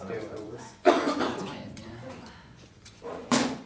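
People talking, with two sudden louder bursts, one about a second in and one near the end.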